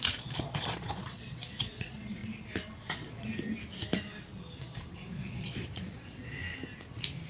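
Trading cards and plastic binder pocket pages being handled: faint, irregular rustles and short clicks.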